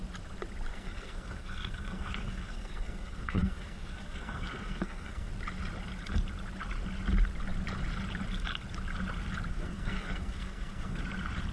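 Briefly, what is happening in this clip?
Kayak paddling across choppy water: small waves splash and slap against the kayak's hull.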